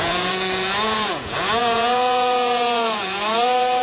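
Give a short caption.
Engine of a radio-controlled model biplane running in flight.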